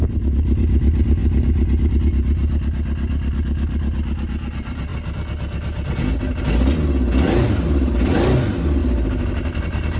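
Yamaha RX1 snowmobile's four-stroke inline-four engine running warm at a steady idle, then revved up and let back down twice about two-thirds of the way through.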